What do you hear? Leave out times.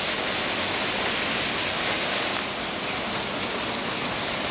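Combine harvester running while harvesting corn, heard from on board the machine as a steady loud mechanical noise.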